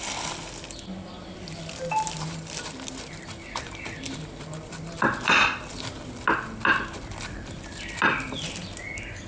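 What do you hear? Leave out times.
Plastic food-prep glove crinkling and crumbs rustling as a hand squeezes and mixes crushed biscuit crumbs in a bowl.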